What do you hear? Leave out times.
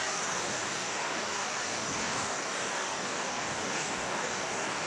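Ocean surf breaking on a sandy beach: a steady, unbroken wash of rushing noise.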